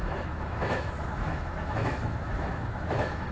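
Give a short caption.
Diesel railcar running along the line, heard from inside the rear of the car: steady running noise and a low engine hum, with frequent wheel clicks over the rail joints.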